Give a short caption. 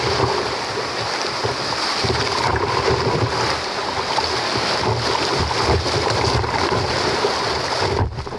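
Flood-high whitewater rapids rushing and splashing against a kayak's bow close to the microphone, with waves breaking over the bow.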